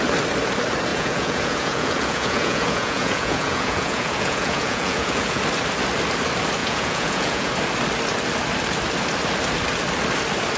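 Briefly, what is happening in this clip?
A steady, even rain-like hiss, unchanged throughout, with no separate knocks or clicks standing out.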